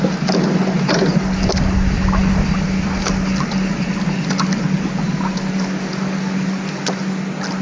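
Small outrigger fishing boat afloat on calm water: water lapping at the hull and wind on the microphone, with scattered light clicks and knocks and a steady low hum throughout.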